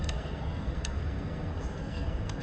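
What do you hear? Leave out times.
Steady low rumble of background road traffic, with a handful of light, irregular clicks of wooden chopsticks and a ceramic spoon against a plate as noodles are picked up.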